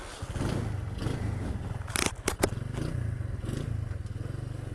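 Small motorcycle engine running at low speed with a steady pulsing hum. A few sharp knocks and rattles about two seconds in, as the bike rides over a broken, uneven lane.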